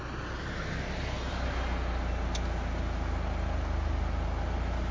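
A small hatchback car driving up across grass. Its engine and tyres grow louder over the first couple of seconds, then hold steady as it draws up.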